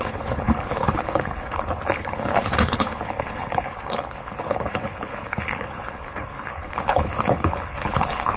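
Irregular crunching and clicking of loose stones and gravel on a rocky dirt road, with a few louder clicks about six and a half to seven and a half seconds in.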